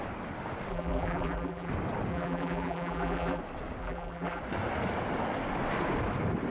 tondatei.de: cala llombards
wellen, meer, brandung